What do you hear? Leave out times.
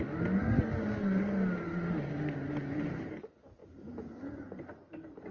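Electric drive motors of a power wheelchair whining as it drives over a forest dirt track, the pitch sliding up and down with speed.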